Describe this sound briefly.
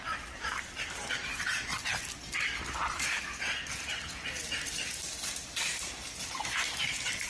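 Two dogs, a golden retriever and a French bulldog, playing together, making many short, irregular dog sounds.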